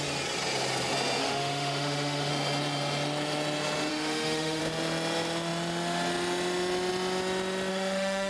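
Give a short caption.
Race car engine heard on board an open-cockpit Lotus Seven-style racer, running hard.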